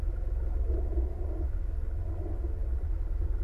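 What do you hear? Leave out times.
Jet ski engine running steadily under a heavy low rumble, with a few sharp knocks.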